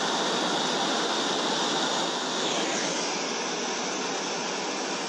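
Hose-fed gas blowtorch burning with a steady rushing hiss, heating aluminium for brazing with HTS-2000 rod. The hiss begins to die away right at the end as the torch is shut off.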